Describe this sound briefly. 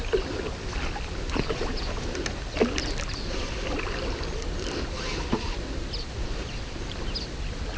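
Blue Marlin Big Shot barbel caller rod (roepstok) plunged and drawn through the water again and again, making irregular splashing, gulping water sounds meant to call sharptooth catfish.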